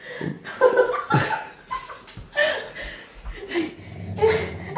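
A person laughing in short bursts, several times over.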